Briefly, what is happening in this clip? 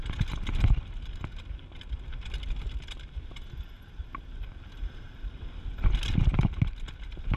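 Mountain bike rolling fast down a dry dirt-and-gravel trail: tyres crunching over loose stones, with the frame and components rattling and several harder knocks as it hits bumps.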